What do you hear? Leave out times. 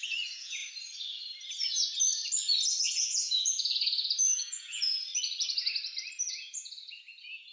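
Small songbirds singing.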